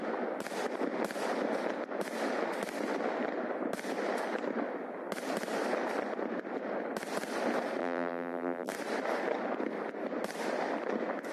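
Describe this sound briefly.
Fireworks going off in a continuous barrage: many aerial bursts bang and crackle over one another without a break.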